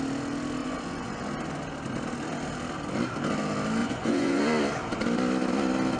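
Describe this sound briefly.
Dirt bike engine ridden over a rough trail, heard from on the bike. Its pitch climbs and drops again and again as the throttle is opened and closed, over a steady rushing noise.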